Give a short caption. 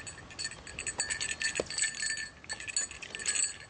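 A small metal bell or tag on a dog's collar jingling in quick, irregular bursts as the dog jerks her head up, snapping at deer flies.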